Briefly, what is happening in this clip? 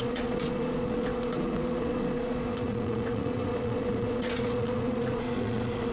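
Microwave oven running with a steady hum, while popcorn kernels inside give a few sharp pops.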